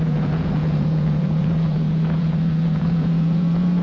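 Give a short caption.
Honda CBR1000 motorcycle's inline-four engine under way, its pitch rising and falling with the throttle.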